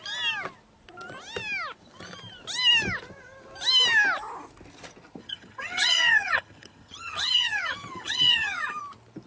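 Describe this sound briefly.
Kittens mewing over and over: high-pitched calls that rise and fall in pitch, often two or three close together, with short gaps between.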